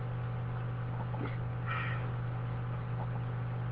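Steady low electrical hum in a laptop's built-in microphone recording, with a faint short sound about two seconds in.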